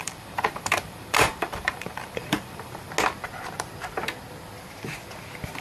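Small plastic clicks and knocks as the battery latch of an Acer Aspire 2930Z laptop is slid and the battery pack is pulled out of its bay. The sharpest click comes about one and a half seconds in, another about three seconds in, with lighter ticks between.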